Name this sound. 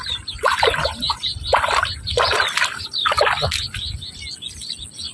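water splashing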